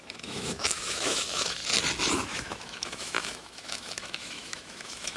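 Clear plastic protective wrap crinkling and rustling as it is cut with scissors and pulled off a new handbag, with a few sharp clicks.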